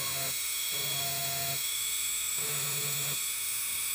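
Dremel 300 rotary tool running with a soft rubber-abrasive polishing tip, polishing solder mask and oxide off a circuit board's copper traces: a steady high whine, with a lower buzz that comes and goes three times.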